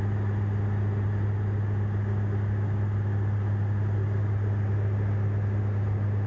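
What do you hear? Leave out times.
Turboprop airliner's propellers and engines heard from inside the cabin: a steady, loud, low drone with a strong low hum.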